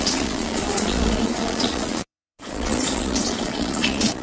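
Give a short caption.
Besan-battered bottle-gourd fritters sizzling and crackling as they deep-fry in hot oil in a kadai, with a metal slotted spoon working among them.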